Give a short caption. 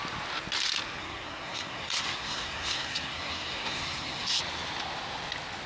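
Short scraping and rustling noises, about four in all, over a steady hiss, as a sewer inspection camera's push cable is fed into a pipe.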